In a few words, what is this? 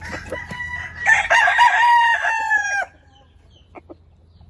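rooster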